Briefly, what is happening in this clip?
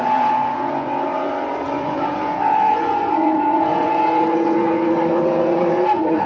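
Race car engine heard from inside the cockpit, pulling hard with its pitch climbing.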